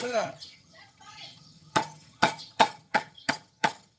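Cleaver chopping raw beef on a wooden stump chopping block: six quick, sharp strikes, about three a second, in the second half.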